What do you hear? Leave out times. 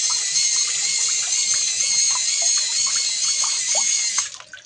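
Small geared DC motor of a homemade RC row boat whining as it is switched on and off from the remote.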